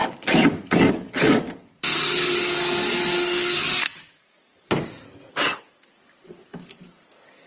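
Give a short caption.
DeWalt 12V MAX cordless drill/driver working into the wood framing: a few short spurts.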